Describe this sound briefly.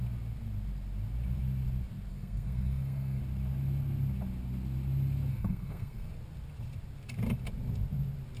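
Toyota Land Cruiser 80-series driving a rough off-road trail: low engine and drivetrain rumble that rises and falls, with scattered knocks and clunks from the bumps.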